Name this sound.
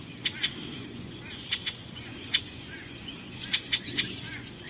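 bird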